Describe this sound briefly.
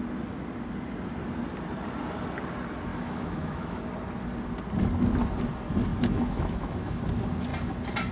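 Steady road and engine noise inside a moving car's cabin, a continuous low hum.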